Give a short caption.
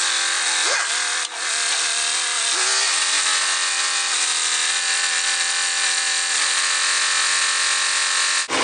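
Loader tractor's engine running steadily.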